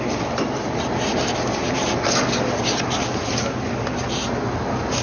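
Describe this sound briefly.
Self-serve soda fountain dispensing into a foam cup.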